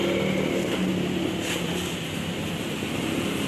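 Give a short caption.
Steady running of a motor vehicle engine close by, with road-traffic noise.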